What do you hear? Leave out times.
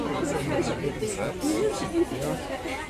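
Background chatter: several people talking at once in a room, with no single voice clear.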